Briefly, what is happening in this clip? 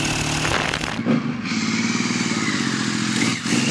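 Triumph Thunderbird motorcycle engine. It is first heard from the rider's seat while riding, mixed with steady wind rush.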